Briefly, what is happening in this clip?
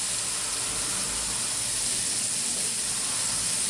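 Shredded chicken, onion and tomato sizzling in hot oil in a nonstick wok, a steady hiss.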